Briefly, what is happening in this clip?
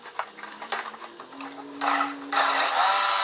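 Corded electric drill boring dowel holes through a thin HDF template into a cabinet carcass, in two runs, each rising in pitch as the motor spins up and falling as it winds down.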